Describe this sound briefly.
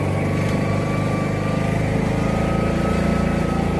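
Small engine of a three-wheeled auto-rickshaw running under way, heard from inside the cab, its pitch shifting as the speed changes.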